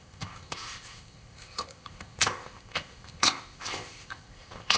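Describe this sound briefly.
Fingers poking and pressing slime, giving an irregular string of sharp, sticky pops and clicks.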